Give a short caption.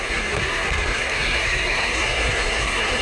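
Tamiya Wild Willy II RC car's electric motor and gears whining, with the rumble of its tyres on asphalt, heard through a camera mounted on the car.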